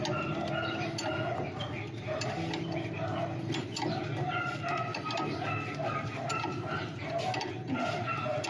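Hand tools clinking against metal while a car's shock absorber mounts are being unbolted: irregular sharp metallic clicks and knocks.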